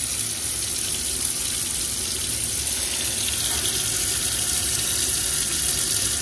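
Kitchen tap running hot water in a steady stream into a stainless steel sink, a little louder from about three and a half seconds in.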